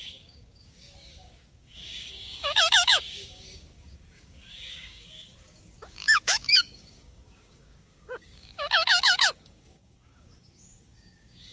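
Indian ringneck (rose-ringed) parakeets calling: three short bursts of quick, shrill, repeated notes, a few seconds apart.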